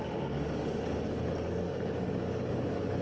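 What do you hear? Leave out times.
Cessna 182's piston engine and propeller running steadily, a continuous drone whose pitch shifts a little now and then.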